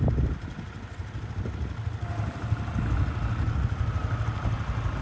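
Kubota compact tractor's diesel engine running steadily as the tractor drives along, a low, even engine note.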